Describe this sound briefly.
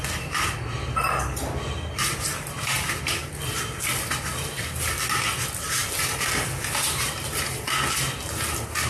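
Hand-kneading stiff puri dough in a stainless steel bowl: irregular knocks, scrapes and light clanks of the dough and fingers against the metal bowl, over a steady low hum.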